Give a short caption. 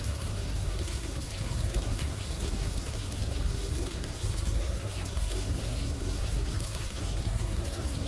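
Coated chicken drumsticks deep-frying in hot oil in a kadai: a steady bubbling sizzle. This is the first, partial fry on medium-to-low flame.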